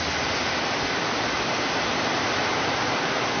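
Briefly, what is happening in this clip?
Heavy rain pouring steadily onto a paved road, a dense, even hiss.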